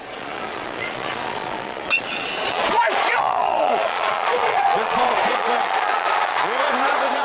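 Crowd noise in a stadium, then a single sharp ping of a metal baseball bat striking the ball about one and a half seconds in, a walk-off home run. The crowd grows louder into cheering with shouting voices right after the hit.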